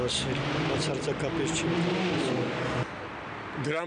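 A man speaking Armenian into a handheld microphone, with a steady rumble of street traffic behind him; his voice stops about three seconds in.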